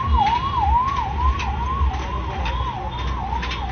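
A siren-like warbling tone that sweeps up and drops back about twice a second, growing fainter toward the end, over a steady low rumble with scattered crackles.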